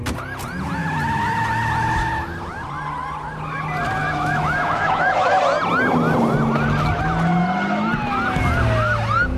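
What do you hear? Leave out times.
Several police sirens wailing and yelping over car engines.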